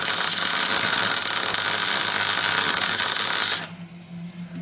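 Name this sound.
welder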